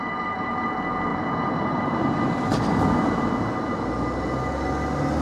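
Cars driving over a railway level crossing with the barriers raised: a steady rushing of traffic, two sharp clunks about two and a half seconds in as wheels hit the rails, and a car engine passing close near the end.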